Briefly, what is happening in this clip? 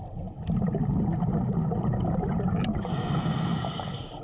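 Scuba diver breathing through a demand regulator, recorded from a head-mounted camera.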